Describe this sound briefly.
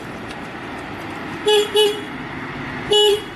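Vehicle horn honking.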